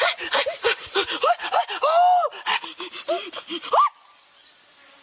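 Two people eating noisily, with rapid short pitched vocal yelps and panting mixed with lip-smacking and chewing clicks, breaking off suddenly about three and a half seconds in.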